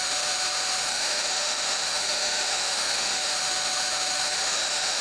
Sound effects > Objects / House appliances
MACHAppl-Blue Snowball Microphone, CU Mini Vacuum Cleaner, Turn On, Run, Turn Off Nicholas Judy TDC
A mini vacuum cleaner turning on, running and turning off.
turn-on, Blue-brand, vacuum, mini-vacuum-cleaner, Blue-Snowball, run, turn-off